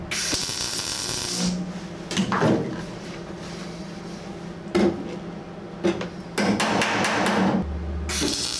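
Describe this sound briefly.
MIG welder laying tack welds on a sheet-metal quarter-panel patch.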